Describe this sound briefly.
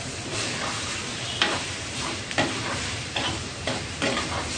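Cauliflower and egg frying in an earthenware pot, with a steady sizzle.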